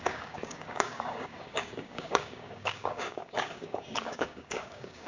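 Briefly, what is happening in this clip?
Close-miked chewing and biting of crispy homemade fried chicken, with many short, irregular crunches and crackles.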